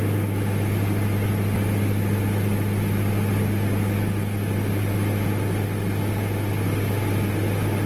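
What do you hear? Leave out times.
Propeller aircraft in level flight, heard inside the cabin: a steady engine and propeller drone with a strong low hum and a fainter tone an octave above it, unchanging throughout.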